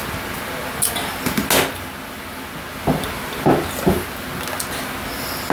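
A person eating with a metal spoon. There is a sharp clink about one and a half seconds in, then a few short, softer knocks or mouth sounds, and another one near the end.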